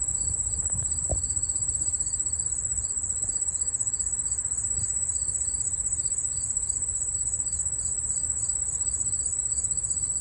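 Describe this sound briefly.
Insects keep up a steady high-pitched chorus.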